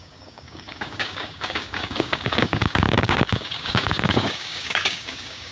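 Dry oil palm fronds and leaves crackling and snapping in irregular bursts, densest a little past halfway, as fronds are cut and pulled through the crown by a long-handled harvesting sickle.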